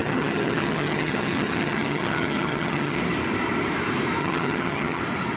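Cairo Metro Line 2 train running along the platform of an underground station: a steady rumble of wheels on rails, with a brief high squeal about five and a half seconds in.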